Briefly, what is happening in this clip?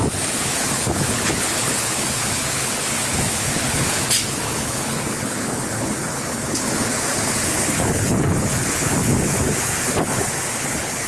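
Typhoon-force wind and heavy rain, a loud steady rushing that swells and eases in gusts.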